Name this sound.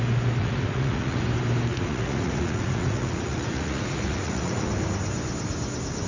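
engine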